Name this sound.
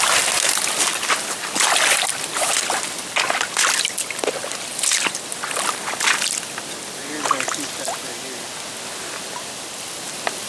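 water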